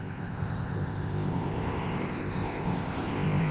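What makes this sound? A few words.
car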